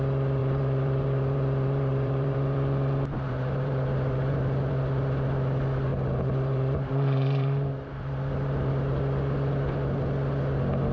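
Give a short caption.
Straight-piped 3.6-litre V6 of a 2018 Dodge Charger GT, muffler and resonator deleted, holding a steady exhaust note while cruising.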